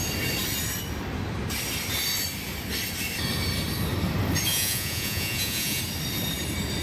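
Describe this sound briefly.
Freight train of tank cars and open hoppers rolling past close by: a continuous rumble and clatter of steel wheels on the rails.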